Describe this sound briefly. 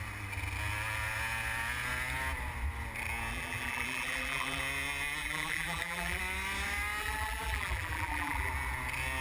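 Racing kart engine heard onboard.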